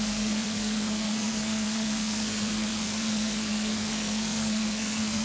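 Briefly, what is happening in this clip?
A steady, loud hiss with a constant low hum under it, unchanging throughout.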